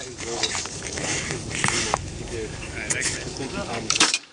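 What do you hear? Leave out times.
Sharp metallic clicks and clacks of an M32 40mm revolver-type grenade launcher being handled and loaded, its frame opened and cylinder worked, about a dozen separate clicks with a low wind rumble underneath.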